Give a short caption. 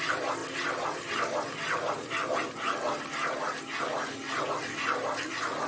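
Wooden spatula stirring wheat flour roasting in frothing ghee in a nonstick pan: a fast, rhythmic scraping against the pan with a light sizzle.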